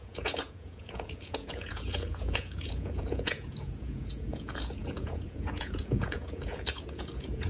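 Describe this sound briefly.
Close-miked wet chewing and lip-smacking of a mouthful of rice and chicken curry eaten by hand, with many short, sharp, wet mouth clicks.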